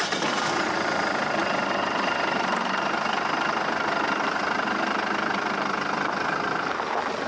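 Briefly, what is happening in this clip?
A single thump like a car door shutting.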